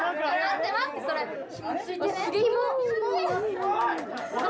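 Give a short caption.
Several young girls talking and exclaiming over one another through handheld stage microphones in a reverberant hall.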